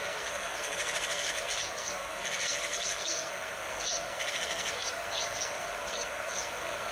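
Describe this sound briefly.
Small birds chirping: many short, high chirps, some in quick clusters, over a steady background of outdoor noise.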